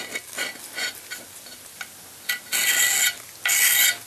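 A small piece of aluminum scraped along the edge of a freshly demolded hydrostone (gypsum cement) cast, shaving off the flashing while the cast is mostly hard but not yet fully cured. Faint scratchy strokes at first, then two louder scrapes in the second half.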